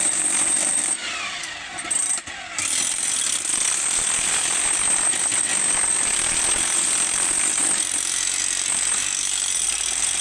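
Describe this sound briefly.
Handheld jackhammer hammering rock and concrete in the floor of a trench, running in long stretches and stopping briefly a few times.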